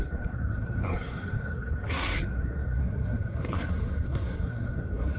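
Airedale terrier puppy playing with a ball on grass, head down at the ball and rolling on it: a few short scuffing, huffing sounds about a second and a half, two and three and a half seconds in, the middle one the loudest.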